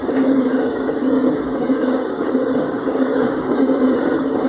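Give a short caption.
Empty intermodal well cars rolling past at speed: a loud, steady rumble and rattle of steel wheels on rail that starts suddenly.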